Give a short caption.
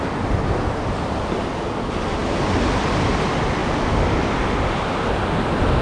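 Ocean surf breaking and washing up the beach in a steady wash of noise, with wind rumbling on the microphone.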